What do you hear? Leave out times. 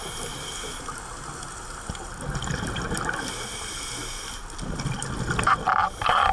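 Muffled underwater sound through a camera housing: scuba divers' exhaled bubbles gurgling.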